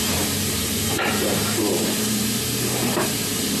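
Steady hiss with a low hum, broken by a light click about a second in and a softer knock near the end, as a jar and utensils are handled on a kitchen counter.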